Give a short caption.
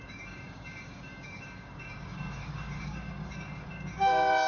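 Grade-crossing warning bell ringing steadily over the low rumble of two EMD GP15-1 diesel locomotives as they approach.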